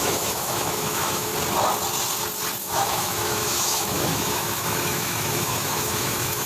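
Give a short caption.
Pressure washer running steadily: a pump hum under the hiss of a high-pressure water jet spraying onto a motorcycle.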